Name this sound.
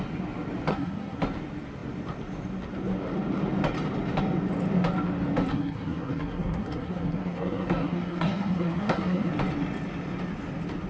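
diesel train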